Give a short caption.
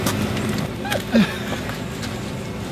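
Split firewood logs being handled while an outdoor wood boiler is loaded, with a few faint knocks of wood and footsteps.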